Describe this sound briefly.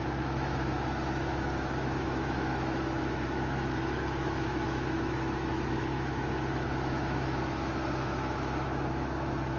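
Sonalika 75 hp tractor's diesel engine running steadily, heard from the driver's seat while it works the field with a 4-ft rotavator.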